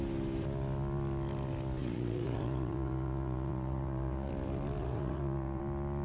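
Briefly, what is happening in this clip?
Apollo RFZ 125cc pit bike's single-cylinder four-stroke engine running hard at high revs, its pitch dipping briefly a few times and coming straight back up.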